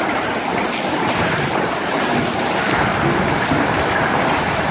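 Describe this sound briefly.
Hail and heavy rain pelting a flooded concrete car park: a dense, steady downpour hiss peppered with the small ticks of hailstones striking the ground.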